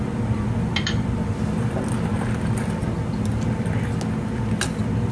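Spatula stirring cream in a ceramic bowl: soft squishing with a few light clicks, over a steady low hum.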